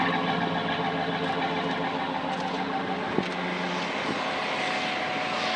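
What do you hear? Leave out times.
2009 Cadillac Escalade's V8 idling steadily.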